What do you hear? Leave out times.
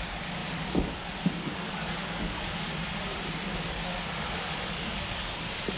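Steam locomotive sound for a slowly moving 0 gauge GWR 57XX pannier tank: a steady hiss over a low rumble.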